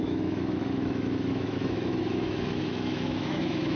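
Engine of a widebody Mazda RX-7 running loud and steady at low speed, with a rapid, even pulsing note.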